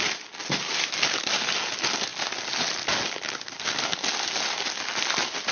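Clear plastic bag crinkling continuously as it is handled and squeezed, with many small crackles.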